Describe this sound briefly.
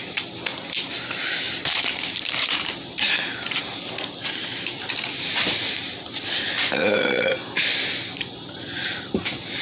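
Clicks and crinkles of eating and handling food.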